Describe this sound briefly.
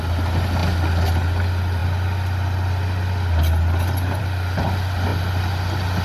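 Heavy diesel earthmoving machinery running steadily with a low, even drone.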